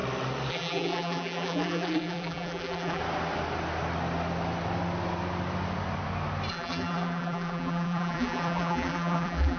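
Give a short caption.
Road traffic: a motor vehicle's engine running close by.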